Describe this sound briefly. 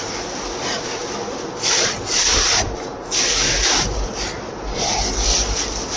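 Plastic garment packaging rustling and crinkling in several short bursts as it is handled.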